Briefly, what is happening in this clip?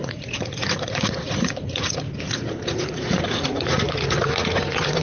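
A dog eating a wet meal of chicken, pasta and beans from a plastic bowl: rapid wet smacking, chewing and licking.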